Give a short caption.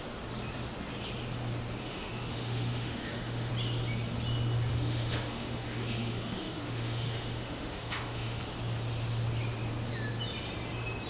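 Outdoor ambience: a steady, unbroken high drone of insects.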